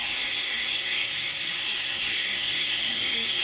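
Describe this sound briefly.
Electric hair clipper switched on suddenly and buzzing steadily.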